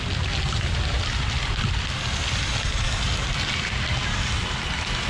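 Outdoor wind noise buffeting the camera's microphone as a choppy low rumble, over a steady hiss, with a couple of brief knocks.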